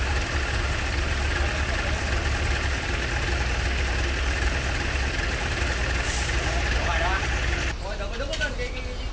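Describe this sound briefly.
Diesel engine of a large multi-axle cargo truck running at low speed, a steady low rumble whose pitch shifts a few times as the engine speed changes.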